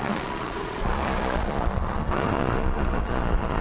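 Minivan driving: its engine runs as it pulls away, then the engine and road rumble get louder from about a second in and stay steady.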